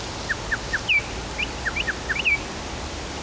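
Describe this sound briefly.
A wild animal calling at dusk: a couple of quick clicks.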